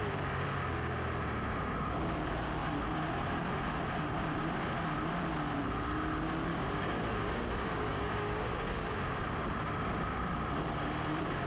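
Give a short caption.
Dirt modified race car's V8 engine running at racing speed.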